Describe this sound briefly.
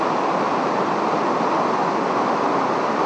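A high, fast river rushing steadily: an even roar of running water.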